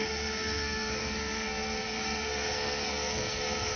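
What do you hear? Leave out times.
A 12-volt electric water pump runs with a steady hum. It is sucking air, struggling to prime and build pressure.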